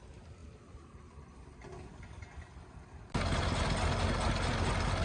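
Công nông farm truck's single-cylinder diesel engine running: faint at first, then suddenly much louder about three seconds in, with a deep steady throb.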